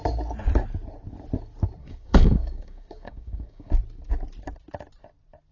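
Camera being picked up and moved by hand: irregular knocks, bumps and rubbing right on the microphone, with the loudest thump about two and a half seconds in.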